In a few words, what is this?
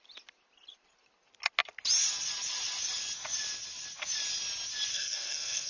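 angle grinder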